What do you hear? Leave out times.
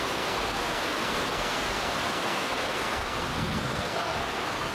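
Loud, steady rushing of river water pouring over and below a dam, an even roar with no break.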